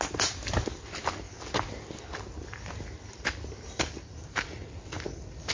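Footsteps of a person walking over dry leaf litter and onto a dirt path, roughly two steps a second with a crunch on each. The two loudest steps come just after the start.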